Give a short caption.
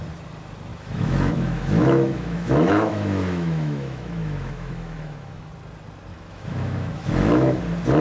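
Mazda3 hatchback's four-cylinder engine starting and settling into a steady idle.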